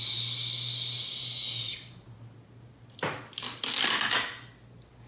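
A woman's long "shhh", hissed as the sound of a dump truck unloading, lasting about two seconds. About three seconds in comes a brief crinkling, tearing rustle as a truck picture is peeled off the wall.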